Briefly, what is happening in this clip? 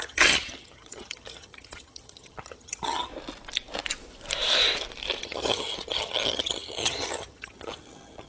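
Close-miked eating of a whole raw tiger prawn: the shell crunches and crackles as it is bitten and pulled apart, with chewing between.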